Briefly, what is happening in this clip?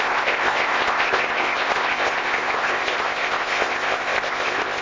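An audience applauding steadily and at length, a dense, even clapping that keeps going without a break.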